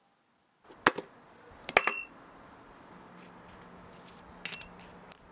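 Small steel parts of a disassembled vintage S-K quarter-inch drive ratchet clinking as they are handled and set down. The first light metallic click comes about a second in, then a few more with a short high ring, several close together near the end.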